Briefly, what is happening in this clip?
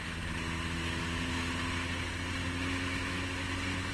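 Motorcycle engine running at a steady cruise, its low hum rising and falling gently in pitch with small throttle changes, under wind rushing over the microphone that swells and fades.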